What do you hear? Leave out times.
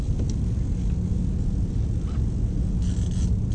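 Boat motor running with a steady low hum and rumble.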